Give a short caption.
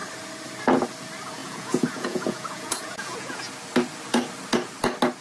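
Sawn blocks of wood being knocked and set down on a wooden tabletop.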